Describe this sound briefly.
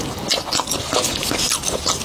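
Close-miked eating sounds of roast chicken being bitten and chewed off the bone, a dense run of sharp mouth clicks with a few louder, noisier bites.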